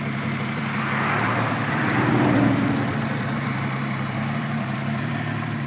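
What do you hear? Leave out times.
Ford 200 cubic-inch inline-six engine idling steadily.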